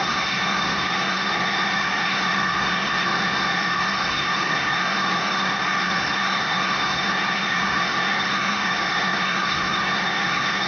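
Fire truck engine running steadily, with a constant hum and several high steady whining tones over it.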